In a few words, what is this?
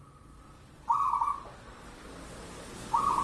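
dove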